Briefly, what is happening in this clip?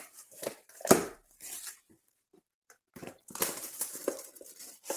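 Plastic shrink wrap being torn and peeled off a cardboard sports-card hobby box, crinkling in irregular bursts with short pauses. A couple of soft knocks come in among them.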